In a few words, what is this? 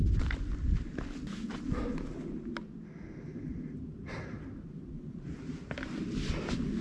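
footsteps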